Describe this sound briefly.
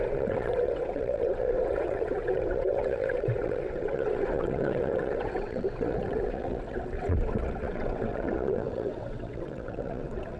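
Underwater water noise, muffled as heard by a camera held under the surface: a steady gurgling, bubbling wash.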